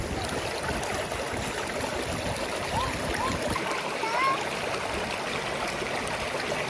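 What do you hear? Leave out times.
Mountain stream running over rocks: a steady rush of flowing water.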